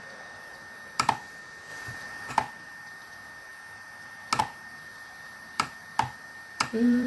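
Computer mouse clicks, each a quick press-and-release pair, about six times at irregular intervals. A short low hum comes about six and a half seconds in.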